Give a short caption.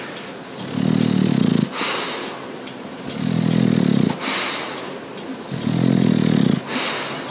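A sleeping bulldog snoring in a slow, even rhythm.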